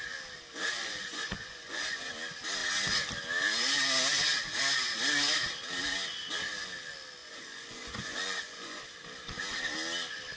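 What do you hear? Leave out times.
1984 Yamaha IT200 two-stroke single-cylinder dirt bike engine being ridden hard, its pitch rising and falling over and over with the throttle, with knocks and clatter from the rough ground.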